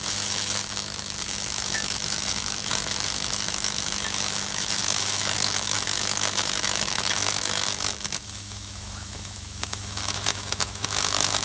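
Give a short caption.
High-voltage current from a microwave oven transformer arcing through wet wood as it burns a Lichtenberg figure: a continuous crackling sizzle over the transformer's steady mains hum.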